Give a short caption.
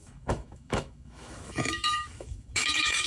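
A quick run of small household routine sounds: soft rustling, scattered taps and clicks, and a few short hissy bursts.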